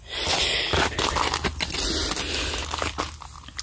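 Handling noise: scattered small clicks and crunching rustles, with no steady sound beneath them.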